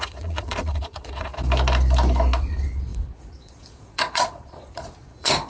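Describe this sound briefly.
Plastic fairing panels and screws on a Yamaha TDM 850 motorcycle being handled and fitted back into place: a string of separate clicks, taps and knocks.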